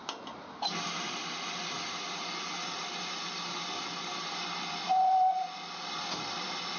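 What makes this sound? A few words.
steam locomotive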